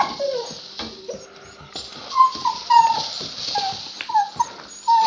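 Dog whining in a quick series of short, high whimpers and yips, many sliding down in pitch, as she plays with a rattle ball. Sharp clicks and knocks are mixed in among the whines.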